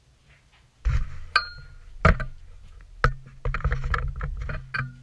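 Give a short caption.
Ceramic floor tile being handled.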